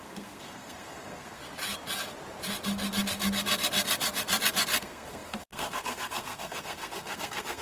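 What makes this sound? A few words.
hand saw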